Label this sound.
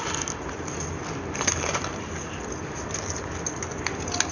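plastic packaging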